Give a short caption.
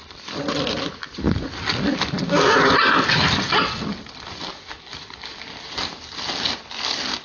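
American Staffy x American Bulldog puppies wrestling in their bed.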